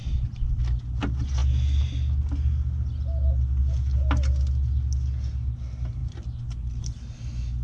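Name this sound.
wiring handling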